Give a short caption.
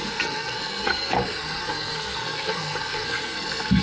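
Teeth being brushed over a steady mechanical hum, with a few sharp knocks.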